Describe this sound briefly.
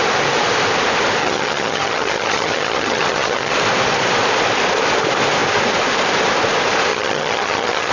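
River water rushing steadily.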